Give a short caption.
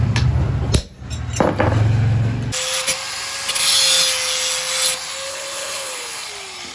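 Steel strip being worked by hand with a punch over a heavy iron block: rubbing and scraping with a few sharp knocks.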